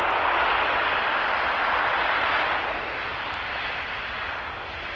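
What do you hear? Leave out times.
Airbus A319's twin jet engines running at high power on the runway.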